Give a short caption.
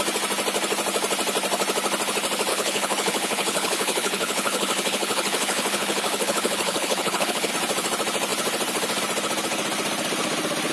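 Sawmill bench saw with a 60 cm zigzag-tooth circular blade ripping a squared timber lengthwise into boards, with the engine that drives it running steadily.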